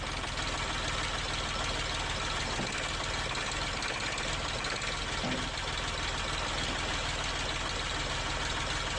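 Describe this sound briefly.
Massey Ferguson loader tractor's engine running steadily, its note dipping briefly a few times as the loader hydraulics are worked against the newly fitted diverter valve.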